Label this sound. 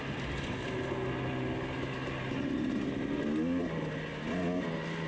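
dirt bike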